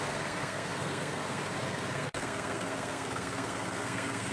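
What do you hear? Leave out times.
Several small stationary diesel engines running together, each driving a forage chopper, with a steady mechanical din as green grass is fed in and shredded.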